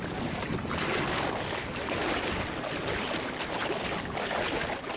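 Shallow seawater sloshing and small waves lapping around someone wading in, with wind blowing across the microphone as a steady rushing hiss.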